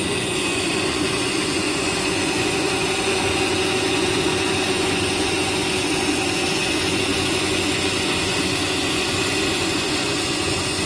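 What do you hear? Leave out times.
Roller brush trimming machine running steadily as its cutter trims the plastic bristles of a spinning roller brush.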